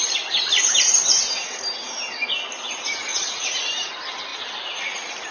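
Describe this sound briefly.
Small birds chirping and singing, with quick high trills and twittering that come and go throughout.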